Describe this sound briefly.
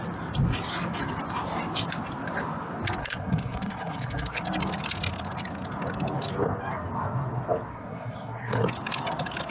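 Scattered small metallic clicks and light rattles as a bolt is worked loose from the EGR valve with a small thumbwheel ratchet. The taps are irregular, with some louder single clicks among them.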